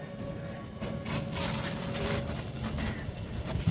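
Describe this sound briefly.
Hand pressure sprayer misting water over young potted plants in a series of short hissing bursts.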